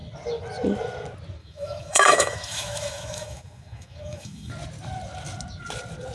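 Handful of freshly picked green beans dropped into a stainless steel bowl: one sharp clatter with a brief metallic ring about one and a half seconds in. Chickens cluck faintly in the background.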